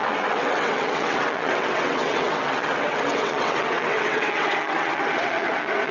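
GT race cars passing one after another along the straight at speed, their engines' pitch falling as each goes by.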